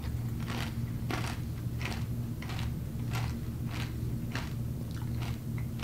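A mouthful of crunchy honey almond flake cereal with milk being chewed, with a crisp crunch at each chew, about three crunches every two seconds.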